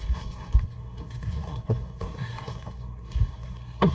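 Wooden spatula stirring and tossing sautéed cabbage and pork in a nonstick pan: irregular soft knocks and scrapes against the pan, over a faint hiss of the frying.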